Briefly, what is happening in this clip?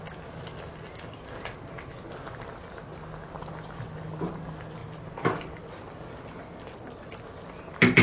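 Stew bubbling and simmering in a cast-iron Dutch oven, stirred with a wooden spoon, with a steady fine crackle.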